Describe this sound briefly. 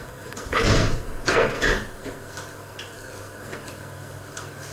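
A few knocks.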